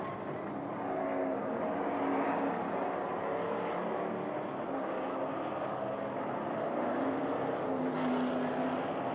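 Several late-model stock car engines running at speed around a short oval track, a continuous loud mix of engine notes that waver in pitch as the pack circles.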